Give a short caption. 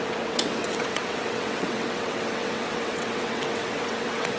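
Steady electrical hum with a single tone over a hiss, and a few small clicks as wire plug connectors are handled and pushed together.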